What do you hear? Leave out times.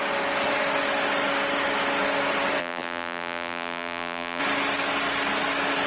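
Vernier FV3 milling machine running under power: a steady hum from its electric motor and gearbox.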